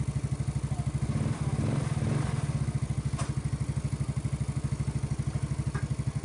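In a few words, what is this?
scooter engine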